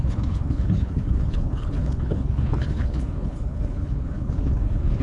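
Steady low rumble aboard a small boat on the water, with faint light taps and rustles of rope being handled.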